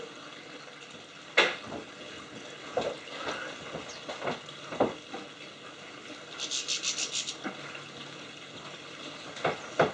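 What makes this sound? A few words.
rain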